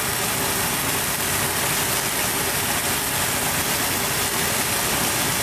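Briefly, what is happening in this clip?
Two peppered pieces of meat searing in a frying pan over a gas burner.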